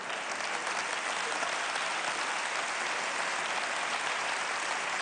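Large seated theatre audience applauding steadily, many hands clapping at once.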